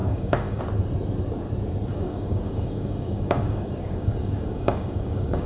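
Wood logs burning in a fireplace: a quiet, low rumble of flame broken by about five sharp crackles and pops, the loudest a little after three seconds in.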